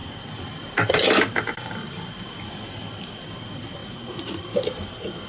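Fly-tying tools and materials being handled at the vise: a short rustling clatter about a second in, then a few small clicks.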